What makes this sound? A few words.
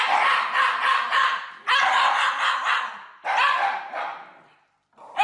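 dog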